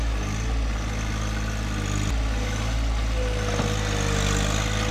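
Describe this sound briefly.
A John Deere 1025R compact tractor's three-cylinder diesel runs steadily under load while the loader's toothbar digs into a bush's root ball.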